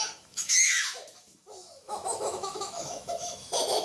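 A toddler laughing and squealing: loud high-pitched bursts in the first second, then a longer run of choppy laughter from about two seconds in.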